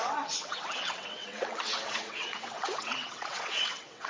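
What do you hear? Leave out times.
Splashing and sloshing of shallow floodwater as people wade through it.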